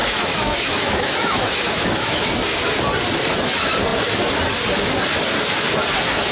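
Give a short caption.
A steam locomotive's chime whistle blows several notes at once in three blasts.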